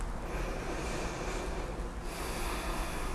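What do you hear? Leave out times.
A woman breathing slowly and audibly through a held yoga pose, over a steady faint hiss.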